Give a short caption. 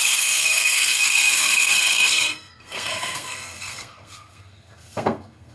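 DERA handheld circular saw crosscutting a plywood panel along a homemade crosscut jig.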